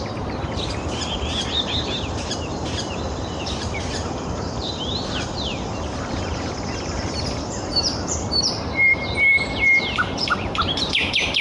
Moscow, Shipilovskyi pr. - Morning Birds, Frogs and Train
Morning, Birds, Frogs, Train, Street Traffic